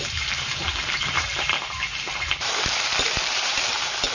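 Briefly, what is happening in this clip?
Sliced potatoes frying in hot oil in an iron kadhai.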